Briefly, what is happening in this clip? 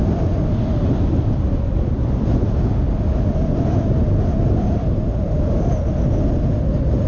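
Steady low rumble of a car being driven: road, tyre and wind noise.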